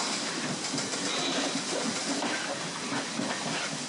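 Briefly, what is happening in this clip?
Fattening pigs rooting and feeding at a trough-mounted straw-pellet dispenser: a steady noisy background full of irregular clicks and knocks.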